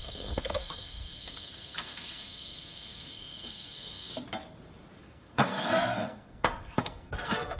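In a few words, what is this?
TIG welder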